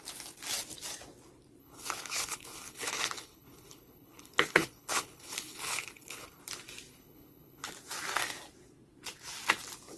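Knife slicing through crisp iceberg lettuce leaves on a wooden cutting board: repeated bursts of crunching and leaf crinkling, with a few sharper clicks.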